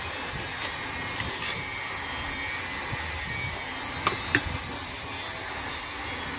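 Spoons and forks clicking on plates as food is eaten, a few light clicks with two sharper ones about four seconds in, over a steady background hiss.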